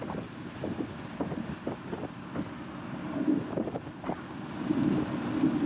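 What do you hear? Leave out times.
Caterpillar 535D skidder's diesel engine running as the machine drives along pavement, its level rising and falling, with wind on the microphone.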